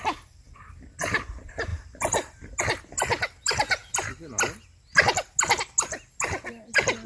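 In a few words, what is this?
wild dog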